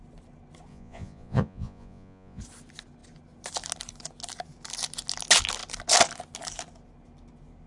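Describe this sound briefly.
Foil wrapper of a 2017 Panini Unparalleled Football card pack being torn open and crinkled.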